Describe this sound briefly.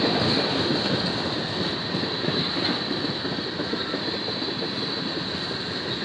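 Freight cars of a manifest train rolling past at track speed: a steady rumble of steel wheels on rail.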